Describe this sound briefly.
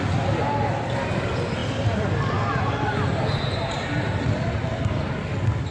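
Basketball game in a large gym: a ball bouncing on the hardwood floor as it is dribbled, sneakers squeaking briefly, and indistinct shouts from players and spectators, all echoing in the hall.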